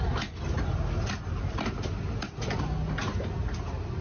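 Knife chopping on a wooden cutting block while a trevally is cut up: sharp, irregular knocks, roughly every half second, over a low background hum.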